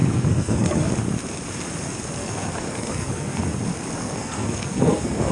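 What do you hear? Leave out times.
Dog sled moving along a packed snow trail.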